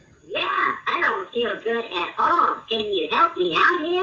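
A voice message altered by a smartwatch voice changer, played back through a small device speaker: an oddly pitched, processed voice speaking a short sentence in several quick phrases, starting about half a second in.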